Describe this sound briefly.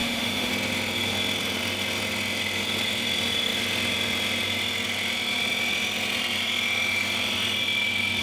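Bandsaw running steadily with its blade ripping a thin strip off a purpleheart board as the board is fed past it on a sliding jig.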